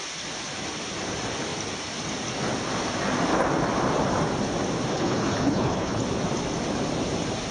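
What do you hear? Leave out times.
Torrential rain from a frontal thunderstorm hissing steadily.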